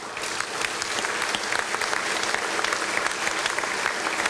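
Audience applauding, the clapping building over the first second and then holding steady.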